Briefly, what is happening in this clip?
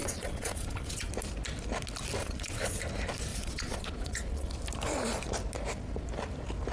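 Close-up eating sounds: a mouthful of soy paneer bhurji and rice being chewed, with scattered small mouth clicks, while fingers squish and mix the soft food on the plate.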